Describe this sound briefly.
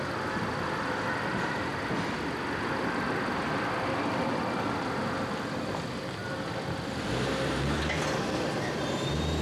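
A CTA rapid-transit train running on the tracks beyond a grade crossing.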